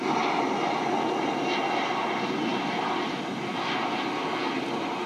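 F-15 fighter jet engines running: a steady rushing jet noise, with a brief dropout about a quarter second in.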